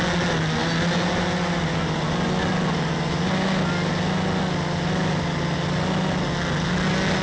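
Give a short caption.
Multirotor drone's electric motors and propellers buzzing loudly, close to the microphone, the pitch wavering gently up and down.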